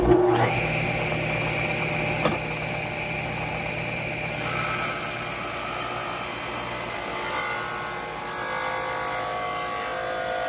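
Table saw switched on, its motor and blade spinning up to a steady high whine; about four and a half seconds in the blade starts ripping a wooden strip fed along the fence, and the sound turns rougher and fuller as it cuts.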